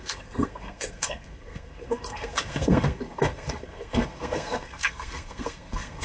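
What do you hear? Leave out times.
Eating sounds: scattered soft clicks and smacks of chewing and lips.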